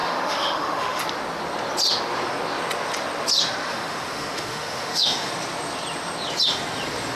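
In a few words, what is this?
bird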